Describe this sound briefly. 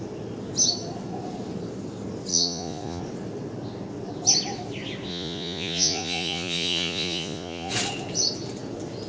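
Small bird chirping.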